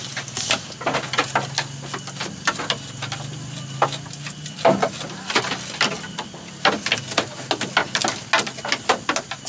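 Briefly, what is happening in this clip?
Goats moving and feeding in a wooden pen with a slatted floor: an irregular run of clicks and knocks, a few sharper ones now and then, over a faint low hum.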